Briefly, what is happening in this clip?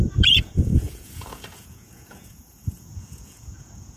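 Budgerigars chirping in short sharp calls.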